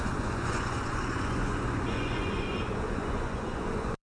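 Motorcycle running at road speed, its steady engine hum mixed with wind rush on the action-camera microphone. A faint high tone sounds briefly near the middle, and the sound cuts out completely for a moment just before the end.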